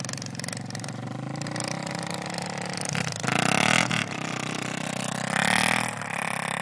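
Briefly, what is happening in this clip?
Small three-wheeled ATV engines running and revving, the pitch rising and falling as the riders accelerate and slide on snow.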